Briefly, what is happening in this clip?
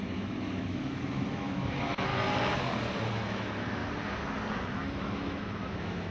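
Dirt-track race car engines running hard as two cars lap together, a wavering engine drone that shifts in pitch.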